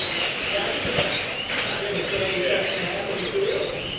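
Indistinct voices echoing in a large indoor hall, with the high whine of electric 2WD RC buggy motors rising and falling as the cars race around the track.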